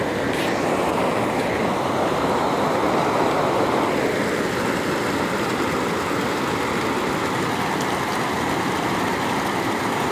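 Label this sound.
stream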